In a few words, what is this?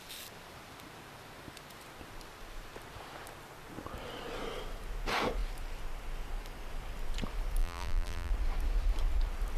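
campfire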